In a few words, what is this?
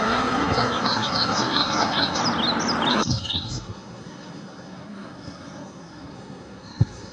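birds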